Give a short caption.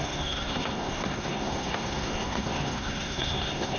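A steady high-pitched chorus of night insects.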